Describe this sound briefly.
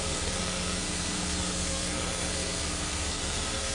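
Steady electrical mains hum and hiss, with no other sound, as on the soundtrack of a transferred silent home movie.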